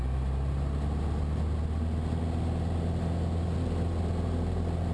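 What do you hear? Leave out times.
Cessna 150's Continental O-200 four-cylinder engine and propeller running steadily at full throttle, mixture leaned for maximum RPM, on a takeoff roll in thin air at about 9,200 ft density altitude.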